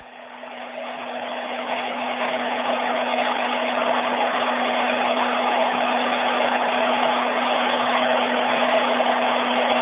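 Steady rushing air noise with a low steady hum, fading up over the first couple of seconds: the fan and ventilation noise of the space station's cabin, heard through a narrow-band audio feed.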